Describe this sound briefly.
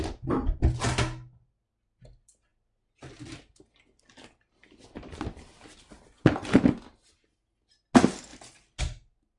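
Plastic clicks, knocks and thuds with stretches of rustling as a canister vacuum cleaner is opened and its full paper dust bag is pulled out and dropped into a plastic bin bag. The vacuum's motor is off.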